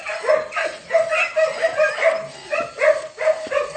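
A dog barking over and over in quick, short yaps, about two or three a second.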